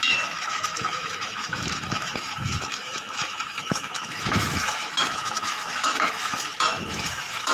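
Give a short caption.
Wooden spatula stirring mango pieces and coarse coconut paste in a stainless steel pot, with irregular knocks and scrapes against the pot.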